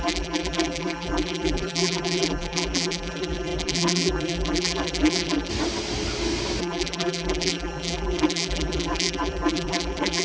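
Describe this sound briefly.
Creality Ender-3 V3 KE 3D printer running a print: a steady hum and hiss from its cooling fans, with faint short blips from the moving motors.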